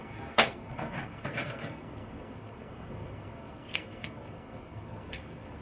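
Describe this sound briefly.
Small hair scissors snipping the ends of straightened hair, a light dusting trim.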